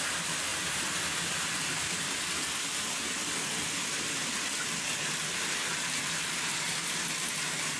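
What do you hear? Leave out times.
Model trains running on a toy and N-gauge layout: a steady, even running noise from motors and wheels on track.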